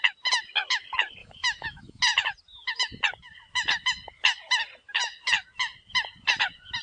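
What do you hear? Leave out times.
A flock of Eurasian coots calling.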